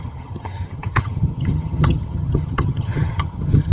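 A football being tapped and juggled with the feet on an asphalt court: about five sharp, separate ball touches, roughly one a second, over a low rumble.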